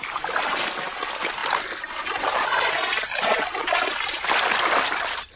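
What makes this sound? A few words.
water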